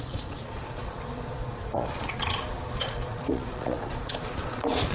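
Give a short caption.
A person drinking from a cup.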